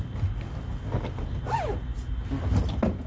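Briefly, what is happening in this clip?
Blue plastic storage tote being handled and shifted, giving a few hollow knocks and clicks.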